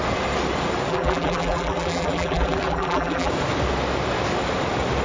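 Car vending tower's elevator platform running as it carries a car back up the tower: a steady mechanical rumble with a few faint clicks.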